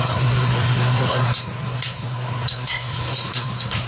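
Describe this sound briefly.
Prawns sizzling on a teppanyaki iron griddle, with metal spatulas scraping and clicking against the plate at irregular moments, over a steady low hum.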